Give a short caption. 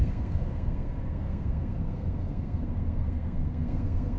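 Car driving on a highway: steady rumble of tyres and engine, with a drone that creeps slowly upward in pitch.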